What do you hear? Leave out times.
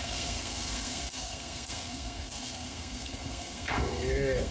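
Sliced onions and bell peppers sizzling on a hot four-burner flat-top griddle, with metal spatulas scraping and clicking against the steel plate as they are tossed a few times.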